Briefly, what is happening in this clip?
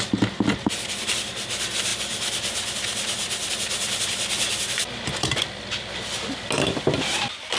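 Hands working a fresh squirrel skin and hide.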